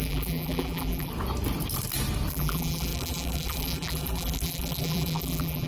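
A person biting and chewing food close to the microphone, with scattered sharp clicks of crunching, the sharpest about one and a half seconds in.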